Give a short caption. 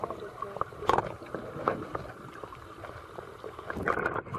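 Water sloshing and gurgling at a koi pond, under a background chatter of voices, with scattered short splashes.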